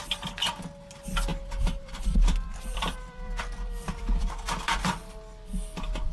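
Steel C-clamps being worked along a forming jig, tightening down to press a stiffening bead into an aluminium fuel tank skin: irregular metallic clicks and knocks of the clamps and their screws. A faint thin tone slides slowly lower in pitch underneath.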